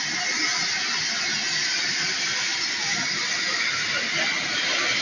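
Steam hissing steadily from a standing GWR Hall-class steam locomotive.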